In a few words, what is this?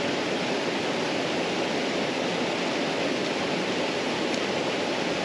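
waterfall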